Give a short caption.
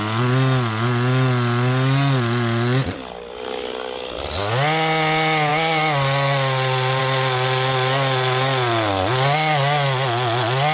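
Two-stroke chainsaw cutting through a log, its engine pitch rising and falling as the chain bites into the wood.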